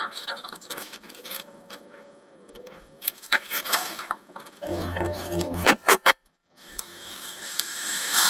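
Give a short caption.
Live edge maple bowl spinning on a wood lathe, with rasping and scraping against the wood.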